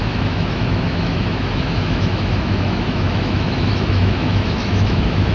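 Steady low hum and rush from the Viking Polaris cruise ship's machinery as the ship moves slowly past.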